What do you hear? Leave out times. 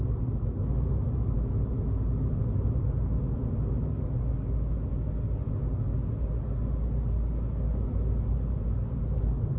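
In-cabin sound of a 2011 Škoda Fabia's 1.6 TDI four-cylinder turbodiesel driving at a steady pace: an even low rumble of engine and road noise.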